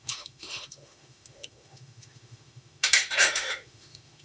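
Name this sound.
stirring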